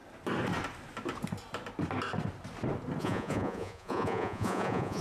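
Curved sheet-metal ceiling panel of a school bus being pried off its ledge with a screwdriver: irregular metallic scraping, clanking and rattling as the panel edge works over the little metal lip it rests on.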